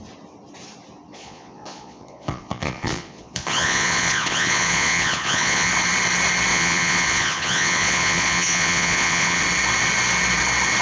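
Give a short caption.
A few clicks and knocks as the motor head of an electric food chopper is fitted onto its bowl.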